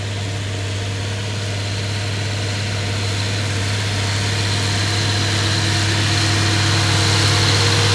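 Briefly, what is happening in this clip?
Massey Ferguson 399 tractor's six-cylinder diesel engine running steadily under load, pulling a reversible plough: a steady low hum.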